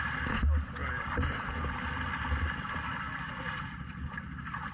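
Muddy water sloshing and splashing around an ATV stuck deep in a mud hole as it is pushed and rocked by hand, with two dull thumps about half a second and one and a half seconds in.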